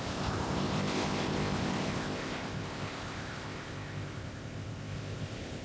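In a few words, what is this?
ocean surf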